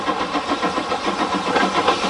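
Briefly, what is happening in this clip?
Steam locomotive working a passenger train.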